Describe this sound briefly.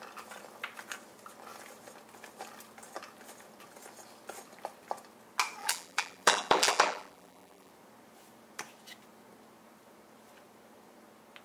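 Kitchen utensil clatter: a large spoon clinking and scraping against a bowl as cut long green beans are scooped and tipped into a clay mortar.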